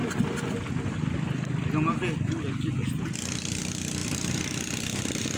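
Small gasoline longtail motor of a rabeta, a wooden river canoe, running steadily under way. A higher hiss joins about halfway through.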